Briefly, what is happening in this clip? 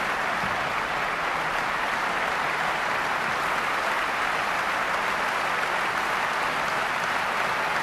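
Large audience applauding in a concert hall: dense, steady clapping that breaks out abruptly and holds at an even level.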